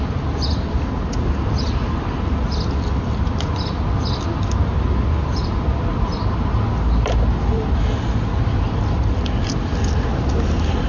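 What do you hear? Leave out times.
Fossil-bearing rocks handled in a tub of muddy water, with a few sharp clicks and knocks of rock, over a low steady rumble.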